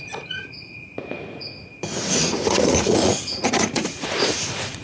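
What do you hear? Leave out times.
Night insects: a steady high cricket trill with short repeated chirps.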